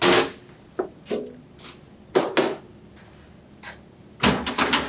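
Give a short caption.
Plastic crisper drawers of an LG refrigerator being pulled out, clattering and knocking on their rails in short bursts.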